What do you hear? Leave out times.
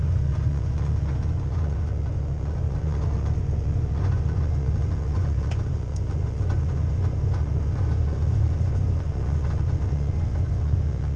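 Side-by-side UTV's engine running as it drives, a steady low drone.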